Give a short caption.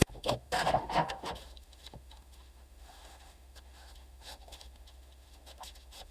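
Workbench handling noise.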